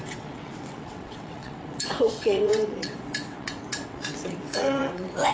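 A girl's voice making two short wordless vocal sounds with a gliding pitch, over a run of sharp clicks and smacks through the second half, several a second. The clicks are lip smacks as she sucks and licks food off her fingers while eating with her hands.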